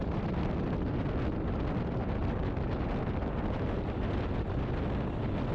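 Steady wind noise rushing over the microphone of a camera on a road bike at about 45 km/h.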